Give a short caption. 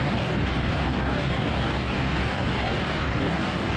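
Fountain water running steadily over pebbles and stones in a shallow channel.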